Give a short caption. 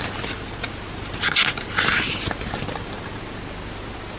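Paper pages of a photo book being turned by hand.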